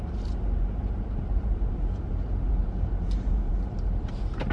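Steady low rumble of a car running, heard from inside its cabin, with a few faint clicks near the end.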